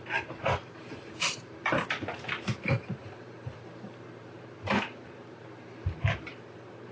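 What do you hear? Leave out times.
Irregular clicks, taps and knocks of sheet-metal desktop PC parts being handled, as the metal drive cage is fitted back into the case and cables are pushed into place.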